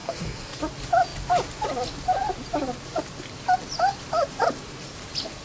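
Australian kelpie puppies giving a quick string of short, high whining cries that bend up and down in pitch, stopping about four and a half seconds in.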